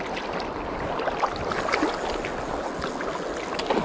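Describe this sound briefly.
Shallow river current rushing and rippling, with scattered light rustles and clicks close by.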